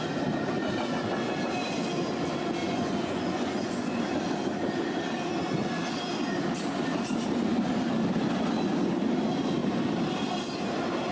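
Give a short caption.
Loaded double-stack container well cars of a freight train rolling past: steady rumble and clatter of steel wheels on the rails, with wavering high-pitched wheel squeal throughout.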